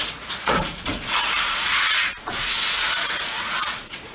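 Hands rubbing and pressing a paper poster flat against a wall to stick down its tape: a couple of sharp paper clicks, then two long rasping rubs of about a second each.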